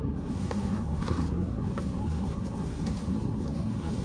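Steady low rumble inside a parked car's cabin, with a few faint rustles of a paper food box and napkin.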